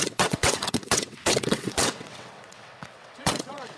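Rapid, irregular rifle fire from M4 carbines on a qualification range: about ten sharp shots packed into the first two seconds, then a single shot about three and a half seconds in.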